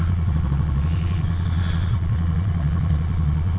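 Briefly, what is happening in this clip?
Honda VFR800F's 782 cc V4 engine running steadily at low revs, with no revving.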